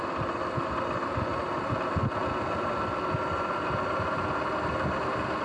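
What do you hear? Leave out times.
Sur-Ron X electric dirt bike under way.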